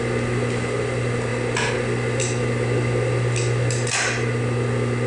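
Industrial sewing machine's electric motor humming steadily while switched on, with a few short sharp clicks as the fabric and machine are handled; no stitching run is heard.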